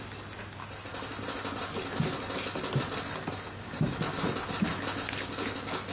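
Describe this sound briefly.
A baby rabbit munching watermelon rind held out by hand: a quick, uneven run of small crisp crunching clicks from its teeth.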